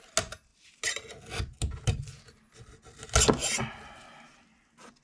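Metal scraper working a cured resin 3D print and its supports off the printer's metal build plate: a run of short scrapes and clicks, the loudest about three and a half seconds in.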